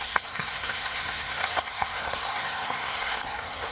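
Leafy sâm đất (Talinum) greens sizzling in hot olive oil and garlic in a stainless skillet, with a steady hiss, while wooden chopsticks stir them, making a few light clicks against the pan.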